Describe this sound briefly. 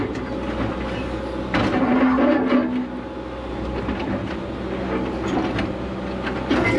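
John Deere excavator's diesel engine running steadily, heard from inside the cab, as the bucket works through rubble.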